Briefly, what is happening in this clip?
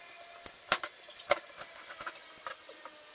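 Kitchen knife cutting peeled taro into strips on a plastic cutting board.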